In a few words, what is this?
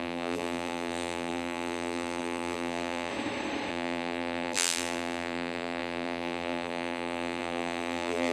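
electric locomotive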